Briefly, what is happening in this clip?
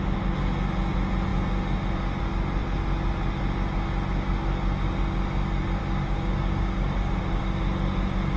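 Single-engine piston propeller aircraft in level flight, heard inside the cockpit: a steady engine and propeller drone at a constant pitch.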